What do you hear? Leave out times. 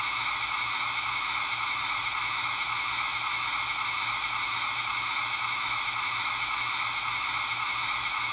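MTH Protosound 3.0 AEM-7 O gauge model locomotive's onboard sound system playing the electric locomotive's running sound at Run 8.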